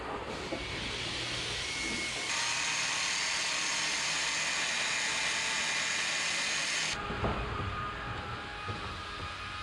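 Electric hand planer running and cutting a wooden timber, a loud steady hiss that stops abruptly about six and a half seconds in. After that come several sharp knocks of timber being handled.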